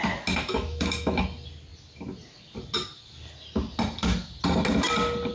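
Metal tools and engine parts knocking and clinking irregularly as a cylinder head is worked off a Lister three-cylinder diesel, a couple of the strikes leaving a short ringing tone; the busiest knocking comes near the end.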